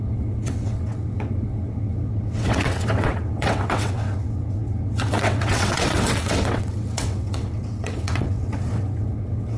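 Paper instruction leaflet rustling and crinkling as it is handled and folded, in two spells about three and six seconds in with some sharp crackles, over a steady low hum.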